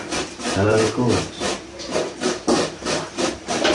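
Pestle grinding spices in a mortar bowl: quick, regular rubbing and scraping strokes.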